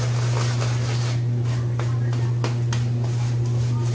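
Vie-Long Lord Randal silvertip badger shaving brush working lather onto a face, a few faint soft strokes over a steady low hum.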